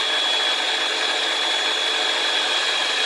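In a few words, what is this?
food processor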